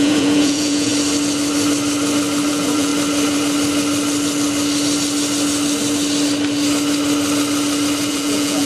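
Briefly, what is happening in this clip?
Disc sander running with a steady motor hum while a small wooden peg is pressed against the spinning abrasive disc, the rasping of the sanding shifting in tone a few times as the peg is worked.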